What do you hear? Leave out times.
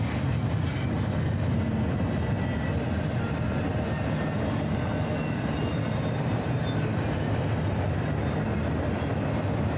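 Double-stack intermodal freight train rolling steadily past: the rumble and clatter of the well cars' steel wheels on the rails, with a faint wheel squeal at times.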